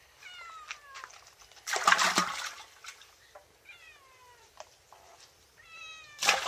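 A cat meowing: about three drawn-out calls, each falling in pitch. Between them come two louder wet splashing thrashes, about one and a half seconds in and again near the end, from fish flapping in a basket as they are handled.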